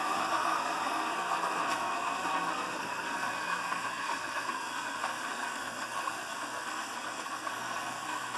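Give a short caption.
Horizontal metal-cutting band saw running and cutting through an aluminum gutter with a steady hissing, grinding noise.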